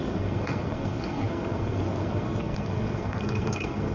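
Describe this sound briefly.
Water poured from a plastic cup into the bottom boiler chamber of a Bialetti Mukka Express moka pot: faint trickling and dripping, with a few light clicks, over a low steady hum.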